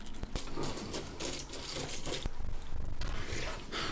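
Milk poured over a bowl of crunchy cereal, then a metal spoon scooping in the ceramic bowl and the cereal crunching as it is eaten, in irregular clicks and crunches with a loud muffled stretch about two and a half seconds in.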